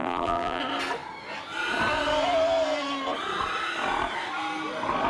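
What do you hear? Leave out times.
Sows in a pen squealing and grunting, one call overlapping the next.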